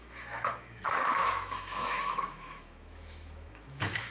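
A 3D printer's metal power-supply box being handled and slid out on a wooden desk: a click, then about a second and a half of scraping with a few knocks.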